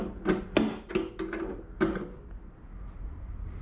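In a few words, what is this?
rod holder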